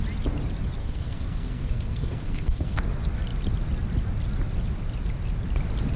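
Scattered raindrops falling on the surface of a pond, heard as light ticks and plinks over a steady low rumble, with one sharper tick about two and a half seconds in.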